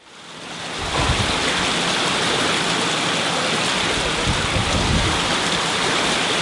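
Wastewater rushing and churning against a treatment plant's bar screen: a steady, dense rush of water that fades in after a moment of silence about half a second in.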